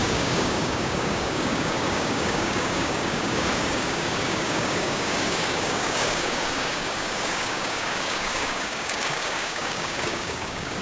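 Steady rush of wind and sea from a cruise ship under way, with a couple of brief louder gusts about halfway through.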